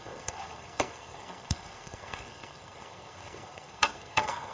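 Thin veal slices frying in butter and olive oil, a faint steady sizzle, with four sharp clicks of metal tongs on the pan: one about a second in, one a little later, and two close together near the end.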